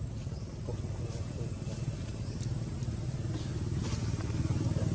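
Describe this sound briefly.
A motor vehicle's engine passing.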